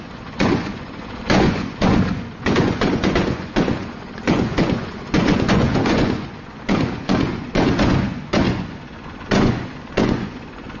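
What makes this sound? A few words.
firecracker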